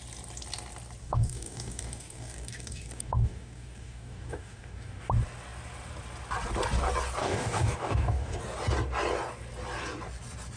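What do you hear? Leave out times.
Cooking in a frying pan.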